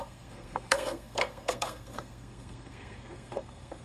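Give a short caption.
A screwdriver working the small screws of a receipt printer's metal interface-module bracket, with scattered light clicks and ticks of metal tool on screw and bracket at irregular intervals.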